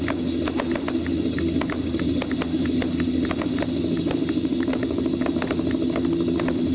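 Fireworks display: an irregular string of sharp pops and bangs, a few each second, from small aerial shells and comets bursting, over a steady low drone.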